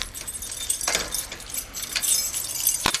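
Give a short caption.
A bunch of keys jangling and clinking as a key is worked in the padlock of a metal gate, with several sharp metallic clicks and clanks.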